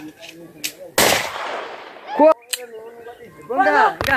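Kalashnikov rifle fired in celebration: one shot about half a second in with a long echo after it, then two shots in quick succession near the end, the last the loudest. Short shouts come between the shots.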